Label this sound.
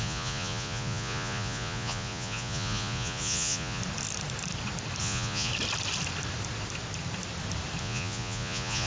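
ticking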